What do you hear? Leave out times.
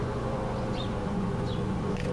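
Robinson R22 helicopter passing high overhead: a steady, distant drone of its engine and rotor, with a few faint short ticks over it.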